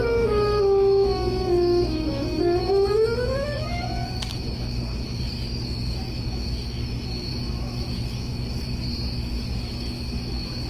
The College of New Jersey, Pennington Road, Ewing Township, NJ, USA - Saxophones
Saxophones rehearsing at night